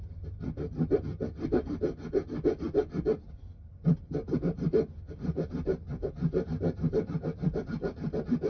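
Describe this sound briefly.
Small folding saw blade sawing across a wooden stick in quick, even back-and-forth strokes, cutting the angled notch.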